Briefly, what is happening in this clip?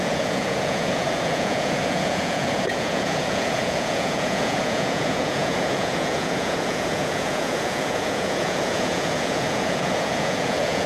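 Small waterfall rushing steadily as white water cascades down a narrow rock chute.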